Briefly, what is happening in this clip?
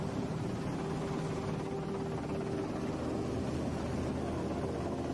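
Loud, steady rotor and turbine noise of a UH-60M Black Hawk rescue helicopter hovering low overhead during a hoist rescue.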